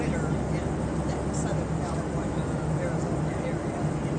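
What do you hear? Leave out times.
Steady drone of an airliner cabin in flight: a constant low engine hum and air rush, with muffled, indistinct conversation underneath.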